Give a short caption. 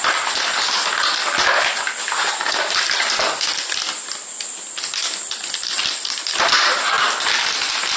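Hands rustling and crinkling motherboard packaging: a paper DVD sleeve, a cardboard box insert and a plastic anti-static bag. It makes a dense, continuous crackle with brief lulls, and a steady high-pitched tone runs underneath.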